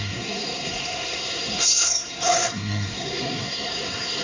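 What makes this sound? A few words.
CNC router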